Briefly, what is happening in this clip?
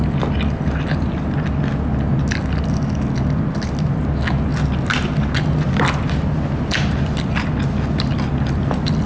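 Close-miked eating: chewing with scattered short crunches and clicks of bites, over a steady low hum.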